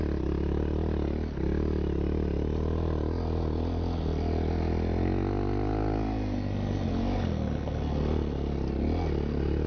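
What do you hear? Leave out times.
Honda Monkey's small single-cylinder engine running steadily under load on rough trail, with clatter from the bike over the ground.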